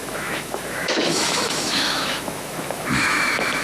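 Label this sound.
footsteps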